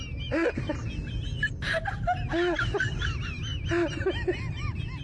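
A person laughing in short, high-pitched bursts, off and on.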